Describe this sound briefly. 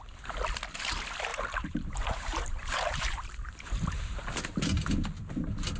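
Close rustling of a jacket and handling of the camera, with an uneven low rumble of wind on the microphone.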